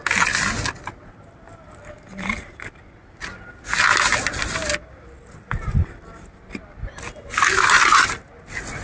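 A small hand trowel scraping and stirring soil and compost in a shallow metal tray, mixing more potting mix, in three longer scraping strokes a few seconds apart with shorter scrapes between.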